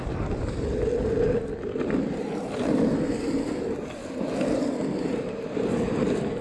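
Carver surf skate's urethane wheels rolling on asphalt, a steady rumble that swells and dips as the board pumps through the rollers and turns.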